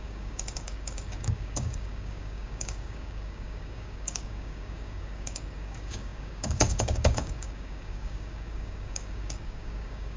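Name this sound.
computer keyboard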